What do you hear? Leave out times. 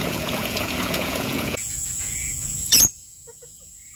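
Outdoor nature ambience by a garden pond: steady water noise with birds and insects.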